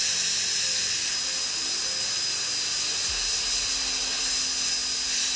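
High-speed dental handpiece whining steadily at a high pitch, with water spray hissing, as its bur cuts a typodont tooth for a veneer preparation. Near the end the handpiece is let go, and its whine falls in a long downward glide as the turbine spins down.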